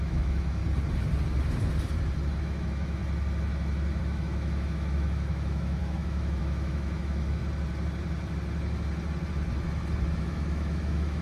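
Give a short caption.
Dennis Trident double-decker bus's diesel engine and Voith DIWA automatic gearbox, heard from inside the passenger saloon, running steadily under way at an even pitch, with a faint high whine over the engine.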